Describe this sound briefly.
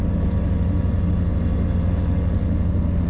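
A fishing boat's engine running steadily, a low, even hum with no change in pitch.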